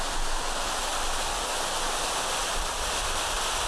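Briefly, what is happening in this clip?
Waterfall pouring down onto rocks and a pool close by: a loud, steady rush of falling water.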